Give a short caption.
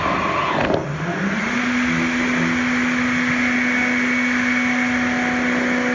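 CNC router: an axis drive whines up and down in pitch as the head moves.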